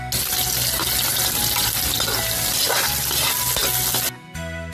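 Chopped onions and ginger sizzling in hot oil in a metal wok as they are sautéed and starting to brown, a spatula stirring and scraping with scattered sharp clinks against the pan. The sizzle starts just after the beginning and cuts off suddenly about four seconds in.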